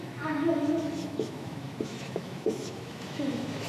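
Marker pen writing on a whiteboard, with several sharp taps as digits and a line are drawn.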